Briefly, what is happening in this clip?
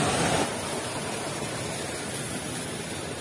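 Water pouring through an opened gap in a concrete check dam and splashing into the stream below: a steady rushing noise.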